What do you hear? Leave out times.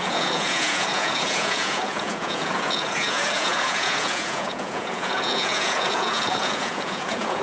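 Loaded grain wagons of a long freight train rolling past close by on a curve.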